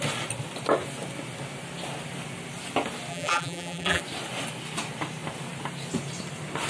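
Wire whisk clinking now and then against the side of a mixing bowl of egg and milk batter, about six separate clicks, over a low steady hum.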